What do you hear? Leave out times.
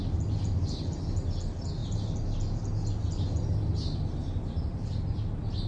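Small birds chirping and twittering over a steady low hum of distant city traffic.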